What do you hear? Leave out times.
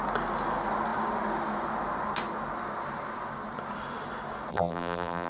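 Hands handling a printed circuit board while fitting capacitors into it: a few short, light clicks.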